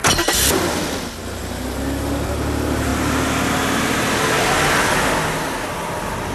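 A car door slams shut once, then a Lincoln Town Car sedan's engine runs and the car drives off, its sound swelling and then fading away.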